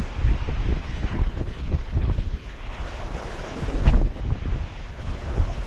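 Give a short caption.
Wind buffeting the microphone in irregular gusts over a steady rushing noise of wind and sea.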